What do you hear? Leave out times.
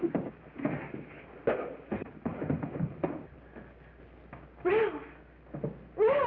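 A fistfight on an old film soundtrack.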